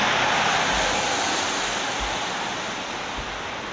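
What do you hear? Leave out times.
City street traffic: several vehicles pass one after another, each a rising and fading rush of tyre and engine noise over a steady traffic hum.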